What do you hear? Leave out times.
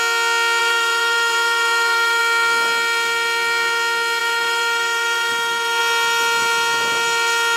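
A vehicle horn sounding continuously on one steady two-tone note, held without a break or change in pitch.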